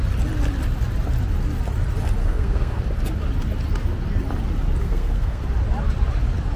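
Outdoor city ambience: a steady low rumble with faint voices of passers-by and a few light clicks of footsteps on paving.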